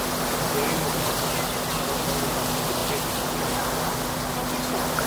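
Motorboat engine running steadily under way, a low even hum, over a constant hiss of rushing water and wind.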